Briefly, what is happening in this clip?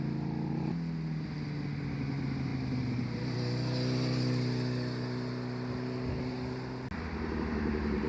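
Motorcycle engines passing through a hairpin bend, one bike after another, their pitch falling as riders roll off and rising again as they accelerate out of the turn.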